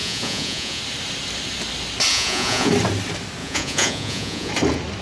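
Toilet paper roll packing and sealing machine at work: a steady hiss, then a sharp clack about two seconds in, followed by several lighter knocks.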